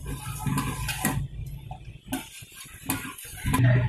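Metal ladle stirring a thin liquid in a metal cooking pot, knocking against the pot's side in several light clinks at irregular intervals.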